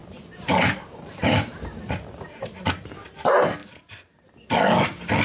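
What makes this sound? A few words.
dog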